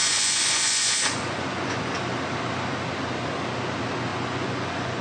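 A loud, steady hiss that cuts off sharply about a second in, leaving a lower, steady hum.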